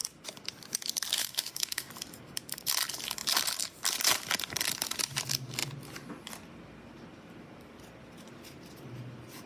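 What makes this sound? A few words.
foil wrapper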